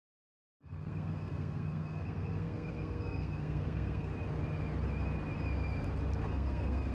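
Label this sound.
mobile crane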